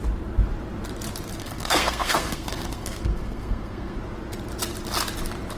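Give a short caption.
A foil pack of 2014 Panini Prizm football trading cards is handled and opened.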